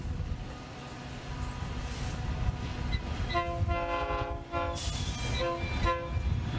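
Diesel passenger locomotive rumbling past, its multi-tone air horn sounding a few blasts, one of them long, from about halfway through, then the rumble running on.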